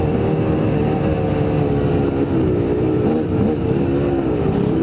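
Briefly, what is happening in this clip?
Honda CR250 two-stroke dirt bike engine running on a trail ride, its pitch rising and falling with the throttle.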